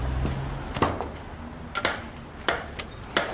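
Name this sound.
knife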